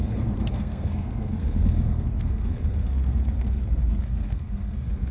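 Steady low rumble of road and tyre noise inside a moving car's cabin on a wet road.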